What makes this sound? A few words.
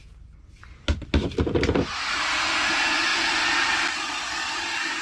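heat gun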